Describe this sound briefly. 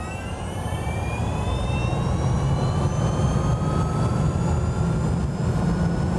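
Jaguar I-Pace accelerating.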